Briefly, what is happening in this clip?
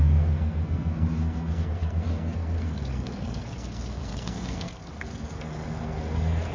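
Soft-bristle detailing brush scrubbing soapy car paint and trim in rapid back-and-forth strokes, agitating wheel-cleaner foam to lift grime.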